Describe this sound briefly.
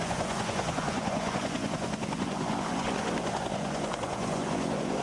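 Military turbine helicopter running close by: a steady low engine and rotor drone.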